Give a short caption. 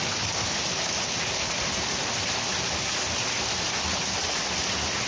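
Heavy rain falling steadily on leaves and a clay-tile roof: a dense, even hiss of rain.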